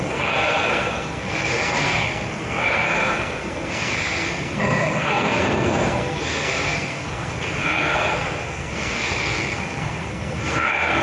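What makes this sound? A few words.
breathing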